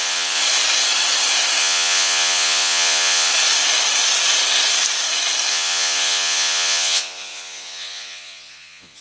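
Electric drill spinning a cylinder hone inside a cast-iron engine cylinder bore, a steady motor whine over the scraping of the stones on the bore wall. The drill stops about seven seconds in, followed by a few light clicks.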